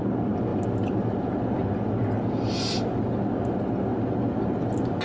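Low steady hum of a car cabin, with a short soft hiss about two and a half seconds in.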